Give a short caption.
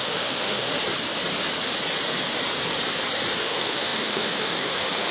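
Floodwater gushing up out of an open storm-sewer manhole in a loud, steady rushing spray, forced up by the pressure of the plugged, overwhelmed storm sewer.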